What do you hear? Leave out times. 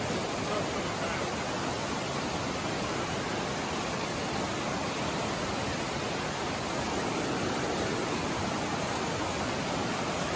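A large waterfall and the whitewater below it rushing steadily over rock.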